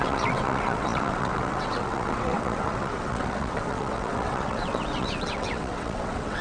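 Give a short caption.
Wind rushing over the microphone.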